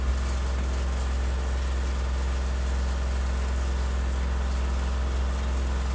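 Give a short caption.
An engine idling steadily, a constant deep hum.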